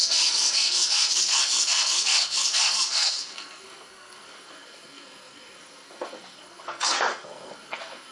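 A rapid, rasping rub lasting about three and a half seconds, then faint room noise with a short sharp rustle about six and a half seconds in.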